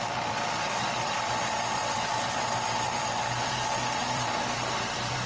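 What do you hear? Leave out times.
Small wood-turning lathe running under load while a drill bit in the tailstock chuck bores into the spinning wooden blank, throwing off chips.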